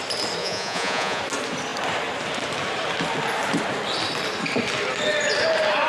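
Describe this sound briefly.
Echoing gymnasium ambience: distant chatter of players carrying around the hall, with a few sharp thuds of dodgeballs bouncing on the hardwood floor.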